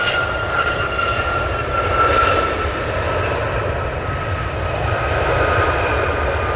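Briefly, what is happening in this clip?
Airbus A320-200's twin IAE V2500 turbofans on a landing approach, passing close by.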